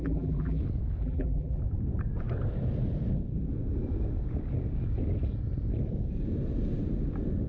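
Airflow from a tandem paraglider's flight buffeting a selfie-stick camera's microphone: a loud, steady, low rumbling wind noise with a few light clicks scattered through it.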